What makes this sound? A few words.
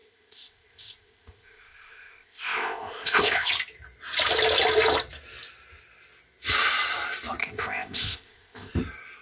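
straight razor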